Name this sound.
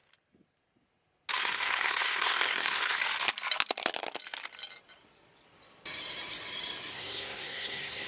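plastic crushing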